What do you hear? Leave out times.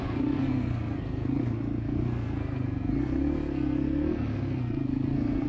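Yamaha TW200's 196cc single-cylinder engine running while the bike is ridden.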